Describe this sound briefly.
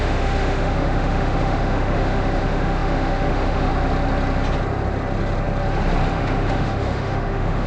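Truck engine running steadily, powering the hydraulics of an Amco Veba knuckle-boom crane while the boom is worked by remote control.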